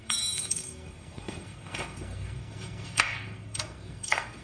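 A metallic ping, then a string of sharp metal clicks spaced about half a second to a second apart: the choke lever on an aftermarket carburetor fitted to a Tecumseh 10 hp engine, flicked open and shut to test whether the choke plate moves freely.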